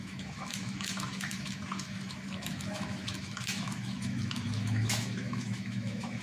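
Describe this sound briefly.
A dog eating wet rice from a metal bowl: faint, irregular wet smacks and lapping clicks from its mouth, over a steady low hum.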